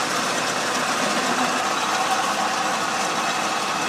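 Atlas 10-inch turret lathe running steadily through a bevel-and-parting cycle on half-inch bar stock.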